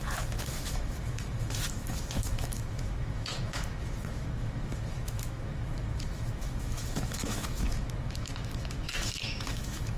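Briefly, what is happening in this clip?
Plastic shrink wrap on a camera box being cut, torn and crinkled off by hand, with small taps and rustles between.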